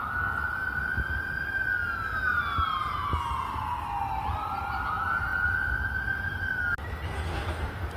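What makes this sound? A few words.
siren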